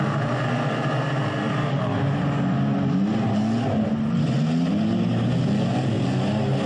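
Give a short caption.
Several demolition derby cars racing a figure-8 dirt track, their engines revving up and down in overlapping waves.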